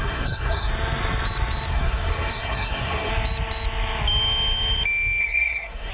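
DJI Mavic Pro quadcopter hovering low and landing: its propellers' steady whine drops in pitch about four seconds in and dies away as the motors stop, with wind rumbling on the microphone. Pairs of short high beeps sound about once a second until then, followed by a held tone and then a two-note tone as the motors shut off.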